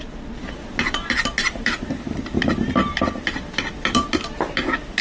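Wooden pestle pounding and a metal spoon turning shredded green papaya in a clay mortar: a run of quick, irregular knocks and clinks starting about half a second in.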